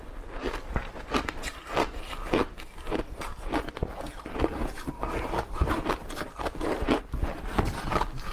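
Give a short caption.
Ice chunks coated in matcha and milk powder being bitten and chewed in big bites.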